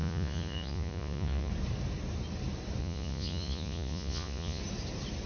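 Outdoor garden background: a few short, faint, high bird chirps over a steady low rumble.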